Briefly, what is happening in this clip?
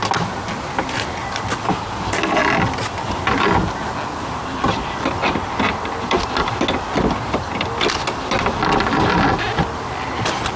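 Lockout tools being worked in at the top of a 1998 Mercury Mystique's door to open it without a key: scattered clicks, taps and scrapes against the door frame and glass, with a few short rattling bursts.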